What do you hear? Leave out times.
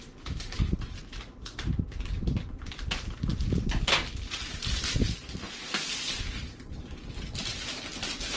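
Clear plastic wrapping being torn and peeled off a cardboard collectible-figure box: irregular crinkling and rustling throughout, with dull bumps as the box is handled.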